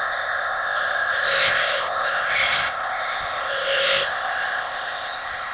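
Handheld electric hair dryer running steadily, a whine and a rush of blown air.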